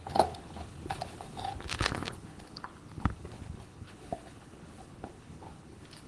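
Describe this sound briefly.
A dog gnawing on a stick-shaped chew: irregular crunches and clicks of teeth on the chew.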